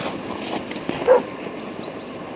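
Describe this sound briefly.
Dog giving short, sharp barks and yips, some single and some in quick runs of three or four, while held lying in a down-stay.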